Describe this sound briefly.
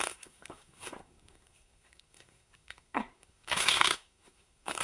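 Tarot cards being shuffled by hand in several short bursts with pauses between.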